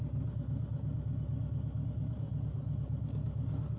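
Touring motorcycle engine running steadily at low speed, a constant low-pitched engine note as the bike rolls through a slow right turn.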